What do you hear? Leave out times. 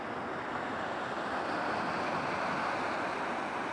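Sea surf breaking and washing over rocks.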